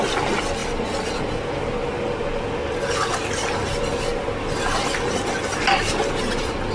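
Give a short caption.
Wire whisk stirring a thin, not yet heated batter of gram flour, yogurt and water in an aluminium pot: steady sloshing and swishing of the liquid, with a couple of sharp clinks of the whisk against the pot.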